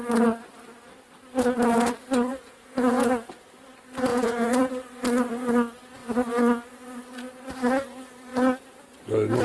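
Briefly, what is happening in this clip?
Honeybees buzzing around an open hive: bee after bee flies close by, each pass a short buzz with a wavering pitch.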